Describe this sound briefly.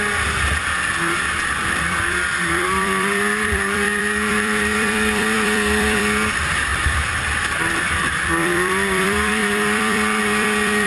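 A 1974 Rupp Nitro 340 racing snowmobile's free-air two-stroke engine, heard from the rider's seat, running hard at a steady high pitch.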